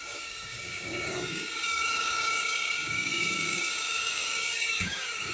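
Small indoor quadcopter drone's ducted propellers whirring with a steady high whine, the pitch dipping and recovering with a knock about five seconds in.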